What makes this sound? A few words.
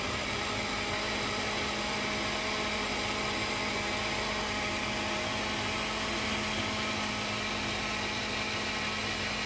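blender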